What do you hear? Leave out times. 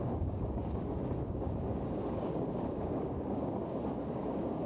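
Steam rushing out of geothermal vents with a steady, deep rushing noise.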